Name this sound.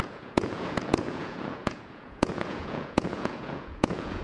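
firework cake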